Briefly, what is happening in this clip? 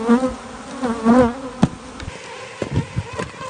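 Honey bees buzzing around an open hive: a steady hum, with single bees wavering close past the microphone now and then.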